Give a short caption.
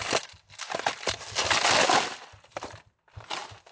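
Plastic drink bottle crinkling and crackling as it is squeezed and turned in the hand, with the partly frozen, slushy drink inside crunching. Crackles come in clusters.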